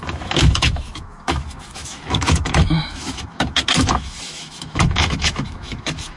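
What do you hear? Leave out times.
Plastic centre dash fascia of a 1996–2000 Honda Civic being pulled and wiggled by hand. Irregular clicks, knocks, creaks and rubbing of the plastic panel and its clips come throughout.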